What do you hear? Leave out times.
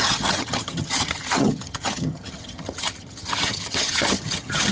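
Plastic wrapping on a packet of parts crinkling as it is handled and pulled at, in a run of irregular rustles and crackles.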